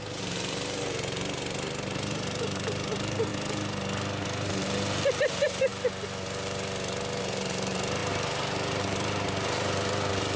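Gas walk-behind lawn mower running steadily while it cuts long grass, with a few short louder bursts about five and a half seconds in.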